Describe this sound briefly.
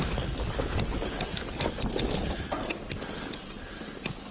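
Mountain bike rolling fast down a dry, rocky dirt trail: tyres rumbling and crunching over dirt and stones, the bike rattling with scattered sharp clicks and knocks, and wind buffeting the microphone.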